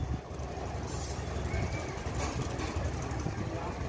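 Steady low background rumble with faint scattered noise.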